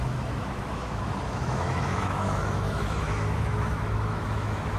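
Car engine running close by, over a steady hum of road traffic.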